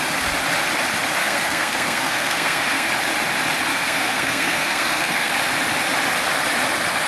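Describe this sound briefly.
Waterfall cascading over rock: a steady, unbroken rush of falling water.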